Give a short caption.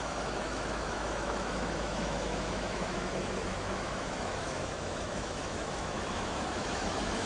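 Street traffic going by.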